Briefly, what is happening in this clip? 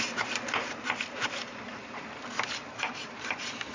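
Kitchen knife chopping red bell pepper on a wooden cutting board: irregular sharp knocks of the blade striking the board.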